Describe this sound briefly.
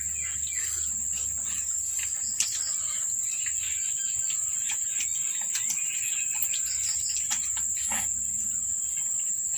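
A steady high-pitched insect chorus, with birds chirping on and off and scattered small clicks.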